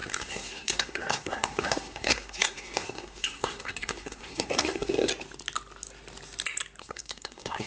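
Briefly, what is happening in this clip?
Close-miked wet mouth sounds as coconut yoghurt is licked off fingers and eaten from the tub: a steady run of sticky lip smacks, sucking and tongue clicks.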